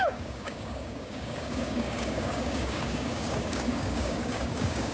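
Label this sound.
water splashing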